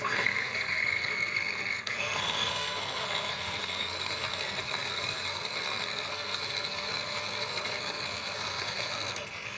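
Small electric food chopper running with its lid held down, blending chunks of food into a purée for a baby. The motor's steady whine steps up in pitch about one and a half seconds in, then drops and stops shortly before the end.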